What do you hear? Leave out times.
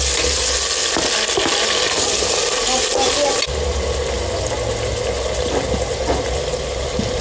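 Food sizzling in a frying pan while being stirred, with a few sharp clicks of the utensil against the pan.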